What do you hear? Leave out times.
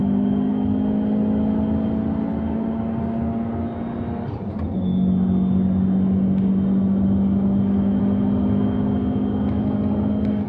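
Subaru WRX STI (VAB) turbocharged flat-four, bored and stroked to 2.2 litres with a larger turbo, heard from inside the cabin under hard acceleration at track speed, its pitch climbing slowly in a high gear.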